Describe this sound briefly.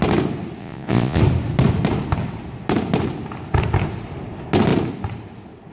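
Aerial firework shells bursting in quick succession.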